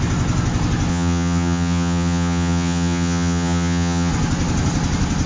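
A boat's inboard engine running steadily under way: an even, low drone with a fast regular pulse, heard on board the boat.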